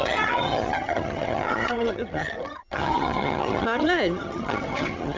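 Indistinct chatter of adults and children in a busy shop, cut off abruptly by a moment of silence about two and a half seconds in before the voices resume.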